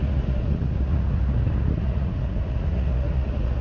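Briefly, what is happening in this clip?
Airflow buffeting the microphone of a hang glider in flight, a steady low rush with a humming tone underneath that slowly wavers in pitch.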